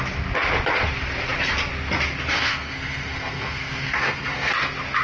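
Someone rummaging through belongings on a bed, a string of short rustles and clatters as things are moved and picked through, over a steady low hum.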